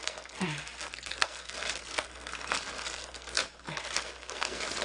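Clear plastic bag crinkling and crackling as it is handled and pulled open by hand, with many short irregular crackles.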